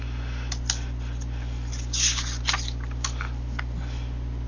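Paper logbook pages being handled and turned: a few light clicks and a short rustle of paper about two seconds in, over a steady low electrical hum.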